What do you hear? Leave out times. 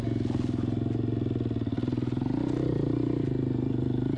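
MRF 140 RC-Z pit bike's four-stroke single-cylinder engine running under load while riding, its pitch rising and falling as the throttle is opened and closed.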